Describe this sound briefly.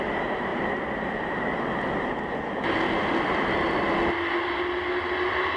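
Boeing 747 freighter jet engines running loud and steady.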